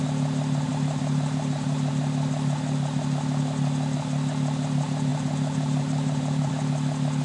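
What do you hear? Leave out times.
Fourth-generation Nissan Maxima's V6 engine idling steadily at the exhaust while it burns off Seafoam engine cleaner.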